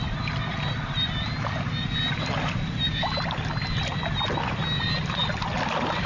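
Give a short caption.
Shallow muddy water splashing and sloshing as hands grope through it and legs wade, in many irregular small splashes, over a steady low rumble.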